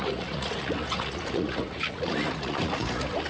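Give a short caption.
Steady low rumble of wind and water around a fishing boat at sea, with a few short sharp clicks scattered through it.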